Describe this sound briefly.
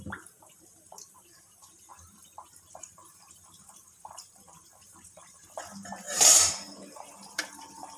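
Poori deep-frying in hot oil: scattered pops and crackles that grow busier.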